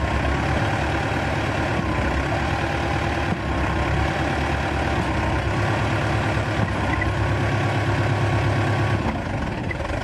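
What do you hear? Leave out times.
Old wheeled tractor's engine running under load while the tractor is stuck in deep snow and its rear wheel spins in place, with a whine that rises and falls in pitch.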